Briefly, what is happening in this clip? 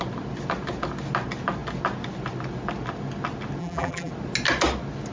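Hand screwdriver and metal binding hardware clicking and tapping as binding screws are set and driven into the ski's threaded inserts: irregular small ticks with a few louder knocks, over a low steady hum.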